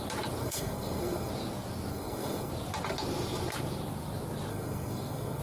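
Sharp metallic clicks from a torque wrench as the crankshaft main bearing cap bolts of a 308 V8 are tightened: three clicks about half a second to half a second in, then four more about two and a half to three and a half seconds in. A faint steady low hum runs underneath.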